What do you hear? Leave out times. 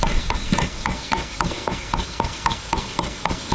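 Cleaver chopping dried red chilies on a thick wooden chopping block: a fast, even rhythm of knocks that keeps on throughout.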